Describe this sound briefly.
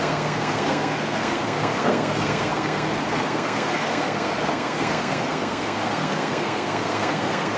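Steady background hiss.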